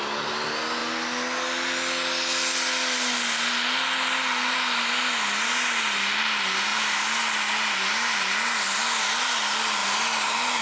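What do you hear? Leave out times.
Prostock pulling tractor's turbocharged diesel at full throttle hauling the weight sled.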